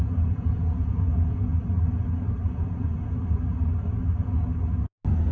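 Trane XV80 gas furnace running with its burner lit, firing normally: a steady low rumble.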